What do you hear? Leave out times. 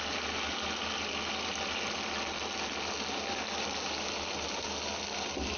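Maida batter, freshly piped in spirals into hot oil in a nonstick pan, frying with a steady sizzle and fine crackling.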